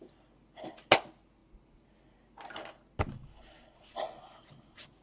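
Sporadic handling noises of plastic CD cases: a sharp click about a second in and a knock a little after three seconds, with short rustles and breathy sniffs between and brief light rattling near the end.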